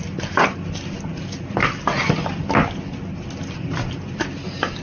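Wooden spatula stirring raw chicken wings and garlic in a coated pot, with scattered sharp knocks of the spatula against the pot, about five in all, the loudest nearly three seconds in. A faint steady hum runs underneath.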